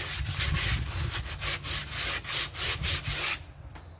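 Sandpaper rubbed back and forth by hand over the worn wood of a rocking chair, in quick scratchy strokes a few times a second. The strokes stop about three seconds in.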